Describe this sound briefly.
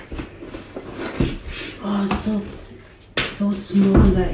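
Cardboard and paper packaging being handled and rustled while a laptop box is unpacked, with scattered knocks and taps.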